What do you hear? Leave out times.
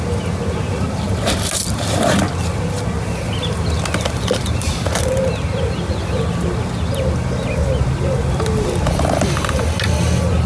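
Waterside ambience.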